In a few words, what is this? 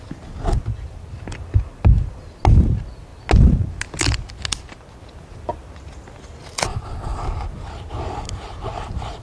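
knife carving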